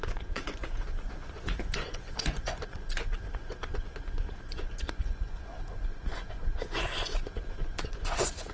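Close-miked eating of a crisp ice cream bar: crunchy bites and chewing with scattered sharp mouth and spoon clicks, and two longer crunching stretches near the end. A steady low hum runs underneath.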